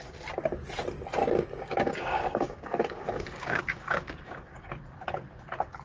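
Dog crunching dry cat kibble: a run of short, irregular crunches and clicks, busiest in the first half.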